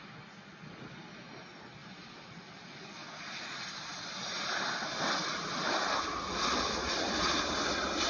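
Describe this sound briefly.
Boeing 737-800's CFM56-7B jet engines during landing and rollout: a rushing roar with steady whining tones.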